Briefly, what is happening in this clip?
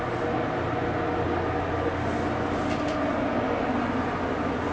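Steady hum of a JR Kyushu 883 series 'Sonic' electric train standing at the platform with its doors open.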